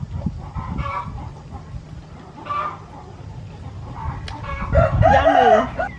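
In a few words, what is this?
chicken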